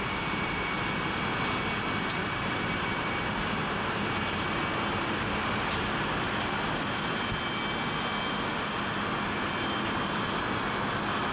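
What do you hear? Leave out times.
Twin-engine Caterpillar 637K wheel tractor-scrapers working, their diesel engines running steadily with a high whine that drifts a little in pitch.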